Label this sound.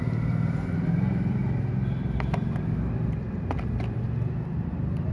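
motorcycle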